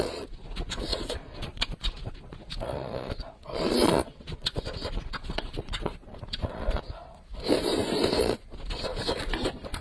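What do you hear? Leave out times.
Close-miked eating of glass noodles in spicy broth.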